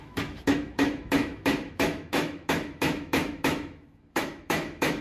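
Small hammer tapping along a window frame, fixing a new glass pane in place: quick, even knocks about three a second, stopping briefly near the end and then going on.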